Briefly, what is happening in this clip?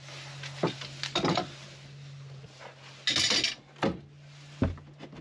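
Clinks of a metal bar clamp and knocks of timber being handled: scattered sharp clicks and knocks.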